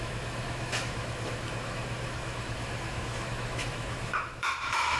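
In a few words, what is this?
transmission housing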